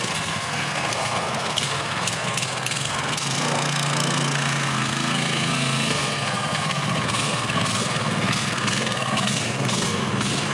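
Coleman CT200U mini bike's small 196cc single-cylinder four-stroke engine running steadily as the bike is ridden, its pitch holding with a slight change about six seconds in.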